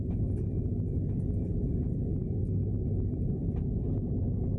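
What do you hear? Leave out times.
Inside the cabin of a Garuda Indonesia jet airliner taxiing: a steady, loud low rumble and hum from the jet engines and the landing gear rolling over the pavement, with scattered light knocks.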